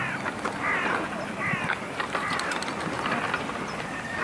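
A bird giving a quick series of short, harsh calls in the first two seconds, then a few faint clicks and ticks.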